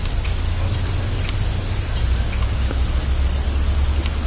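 Steady, high-pitched chorus of insects, with a low rumble beneath it.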